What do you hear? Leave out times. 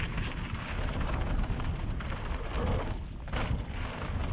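Mountain bike riding fast down a dirt flow trail: wind rushes over the microphone in a heavy, continuous rumble, with tyre noise and short knocks and rattles as the bike goes over bumps.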